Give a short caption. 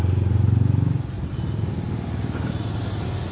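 A motorcycle engine running steadily at idle.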